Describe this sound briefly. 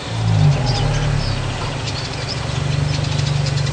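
Small wild birds chirping and calling with short, high notes scattered throughout.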